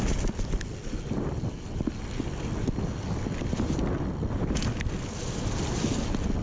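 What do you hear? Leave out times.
Wind rushing over the microphone and the rumble of a mountain bike riding fast down a dirt trail, with frequent knocks and rattles as it runs over bumps.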